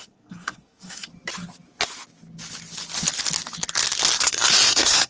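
A few light clicks and rustles of trading cards being handled. Then, from about three seconds in, a hockey card pack's foil wrapper crinkles and tears open, loudest near the end.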